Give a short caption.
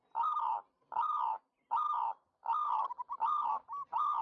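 Zebra dove (perkutut) cooing.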